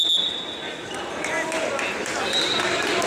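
A high, steady signal tone sounds for just under a second, marking the end of a wrestling period. Softer voices from the crowd follow, with scattered sharp clicks.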